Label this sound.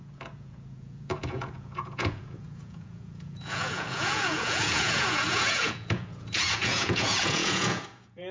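cordless drill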